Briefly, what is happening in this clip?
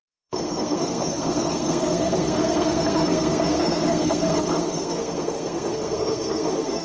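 Flour roller mill running.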